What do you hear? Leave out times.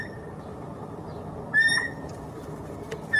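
Eurasian jay calling.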